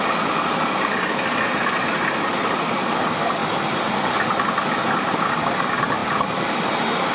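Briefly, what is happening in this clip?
Flexible-shaft drain-cleaning machine running steadily, its motor spinning the cable inside a clogged kitchen sink drain pipe to scour it clear.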